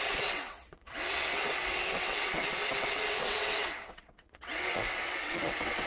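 Electric hand mixer running in three stretches with short stops between, its beaters whipping a thick whipped soap base in a plastic bowl, with scattered knocks of the beaters against the bowl.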